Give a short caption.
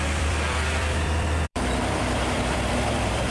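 Diesel trucks and truck-and-trailer rigs driving past on a busy road, their engines running over tyre and traffic noise.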